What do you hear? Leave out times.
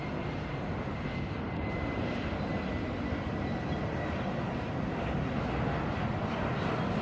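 Jet engines of a Boeing 737 airliner running at high power as it rolls along the runway: a loud, even rush of jet noise.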